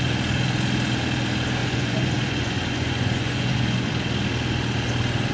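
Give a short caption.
Boat engine running steadily, a constant low hum with no change in speed.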